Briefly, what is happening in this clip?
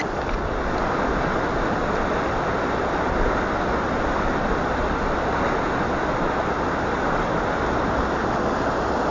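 Fast river in high water rushing steadily over rocks and riffles.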